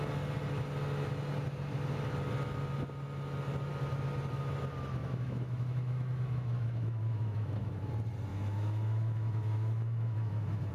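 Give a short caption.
Snowmobile engine running steadily at trail speed, over a constant rush of wind and track noise.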